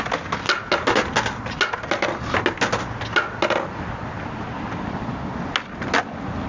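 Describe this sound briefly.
Skateboard clacking on concrete: a rapid run of sharp knocks as the board is flipped and stamped on.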